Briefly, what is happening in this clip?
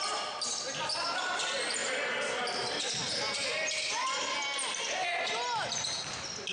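Basketball game play in a large, echoing gym: the ball bouncing on the hardwood court.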